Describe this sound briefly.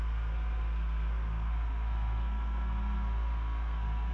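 Cat wheel loader's diesel engine running.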